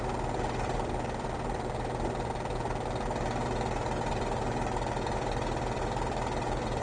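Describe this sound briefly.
Fire truck's engine idling steadily, loud and unchanging.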